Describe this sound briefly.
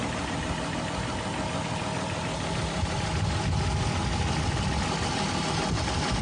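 Volkswagen 2.8 VR6 engine idling with a steady knocking sound, which the owner takes for the failing, leaking water pump.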